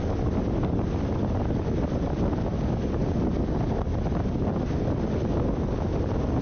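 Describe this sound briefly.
Steady wind rush on the microphone over the low rumble of a car driving along the road.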